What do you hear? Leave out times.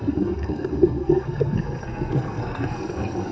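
Scuba diver breathing through a regulator underwater.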